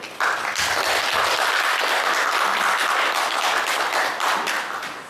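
Audience applauding, a dense patter of many hands clapping that starts suddenly under half a second in and dies away near the end.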